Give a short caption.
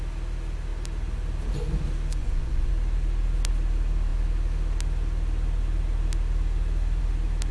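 Off-road Jeep engine running with a steady low rumble.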